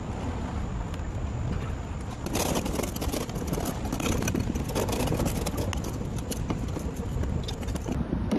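Hand scraper scraping residue from around a light-mounting hole on a school bus's metal roof, in scratchy strokes, with a few sharp clicks. A steady low rumble of road traffic lies underneath.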